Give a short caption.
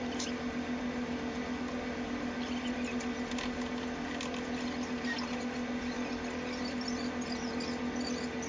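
Steady drone of a ferry's engines and machinery heard inside the ship, carrying two steady low tones. Occasional small clicks of tableware and cutlery.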